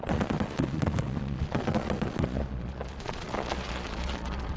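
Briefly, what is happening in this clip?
Aerial fireworks bursting in sharp, irregularly spaced bangs.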